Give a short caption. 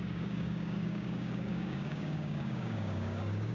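Several vintage cars' engines running as they drive past.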